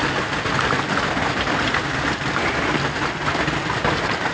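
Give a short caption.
Stream water trickling and splashing among rocks.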